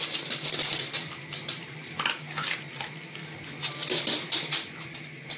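Irregular light clicking and tapping on a laminate floor as a West Highland White Terrier scurries after its food, with two louder clacks about four seconds in.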